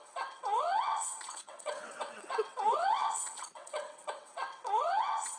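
Looped remix audio played through laptop speakers: a short rising yelp-like animal call with sharp clicks and a hissy burst, repeating in a steady rhythm about every two seconds, three times.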